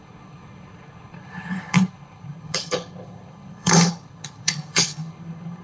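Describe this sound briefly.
Wooden workpieces and hand tools being handled on a bench: about eight separate sharp knocks and clicks.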